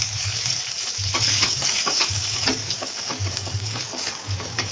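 Onions sizzling in hot mustard oil in a brass kadhai, with a spatula stirring and scraping against the pan a few times. A low hum pulses underneath about once a second.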